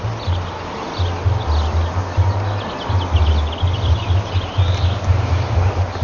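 Low, uneven rumbling of wind buffeting the microphone, coming and going in gusts, with faint high-pitched chirping in the background.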